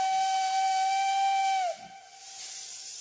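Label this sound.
steam locomotive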